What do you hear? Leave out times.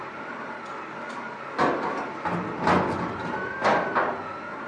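Clecos being set with cleco pliers into rivet holes around an aluminium inspection cover.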